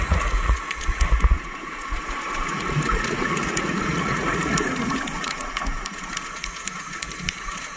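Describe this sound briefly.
Underwater sound of scuba regulator exhalation bubbles.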